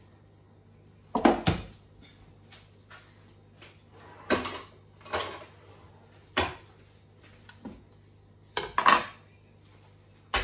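Metal roasting tin and crockery clattering: about six separate sharp knocks and scrapes spread out over several seconds, as the tin is handled at the oven, with a low steady hum underneath.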